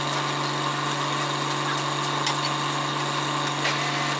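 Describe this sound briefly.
Borewell drilling rig's engine running steadily at high revs.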